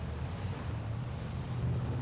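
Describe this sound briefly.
Modified two-wheel-drive pulling truck's engine running at low revs, a steady rumble, as the truck rolls slowly into position before its pull.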